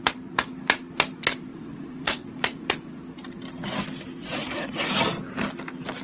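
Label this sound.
tapping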